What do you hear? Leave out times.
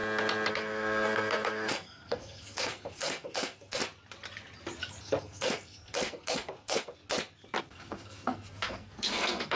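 Workshop woodworking sounds: irregular sharp knocks and taps of tools on wood throughout.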